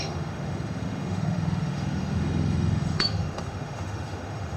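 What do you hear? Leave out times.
Small metal rosewater sprinkler (gulabdani) clinking lightly as it is handled: three short clinks.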